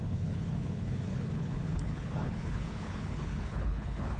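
Ford Mustang GT's V8 engine running steadily at low speed, a deep, even drone, heard from the car's open-top cabin.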